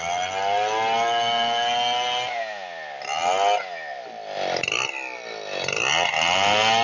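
Homemade two-stroke chainsaw built like a Stihl 070, running steadily under load while ripping lengthwise through a log. About two seconds in, the engine speed starts swinging up and down, rising and falling several times in quick succession.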